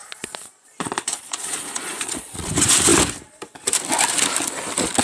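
Cardboard shoe box being opened and handled: scattered taps and scrapes with bursts of rustling, the loudest rustle about two and a half seconds in.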